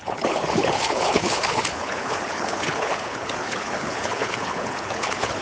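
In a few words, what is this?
river water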